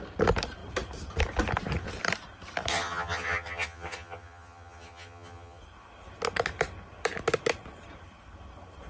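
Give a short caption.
Cats clambering on a wooden shelf unit.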